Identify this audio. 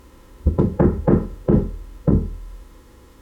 Sound effects > Objects / House appliances
Door hinge low cracking (knocking like) 2
Subject : A door hinge making this noise as it swings open narually. As if someone was knocking at it. Date YMD : 2025 04 19 Location : Indoor Gergueil France. Hardware : Tascam FR-AV2, Rode NT5 XY Weather : Processing : Trimmed and Normalized in Audacity.